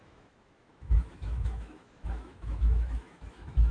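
Computer keyboard typing: an irregular run of muffled keystroke thuds with faint clicks, starting about a second in.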